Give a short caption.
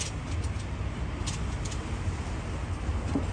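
Steady low rumble of road traffic, with scattered knocks and taps as a knife cuts a cake on a plastic cutting board.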